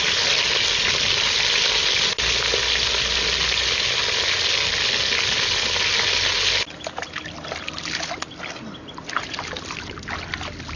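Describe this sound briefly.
Whole frogs frying in oil in a metal pot, turned with a wooden spatula: a loud, steady sizzle.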